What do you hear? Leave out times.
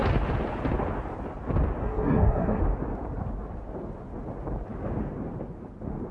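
Thunder: a loud clap rolling into a long deep rumble, swelling again a couple of times before slowly dying away.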